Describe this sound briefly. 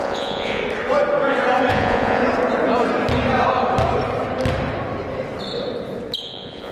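Basketball game sounds echoing in a large gym: a basketball bouncing on the hardwood floor now and then, under steady voices of players and spectators.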